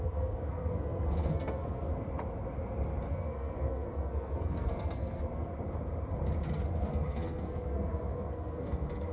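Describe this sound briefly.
Alstom Citadis X05 tram running on the rails: a steady low rumble with a motor whine that rises and falls.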